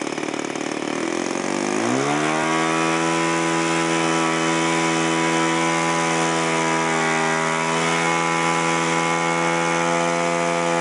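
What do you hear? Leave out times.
Radio-controlled model Spitfire's engine running on the ground: idling.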